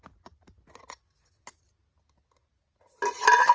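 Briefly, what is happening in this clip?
Handling of small backpacking cook gear: scattered light clicks and clinks.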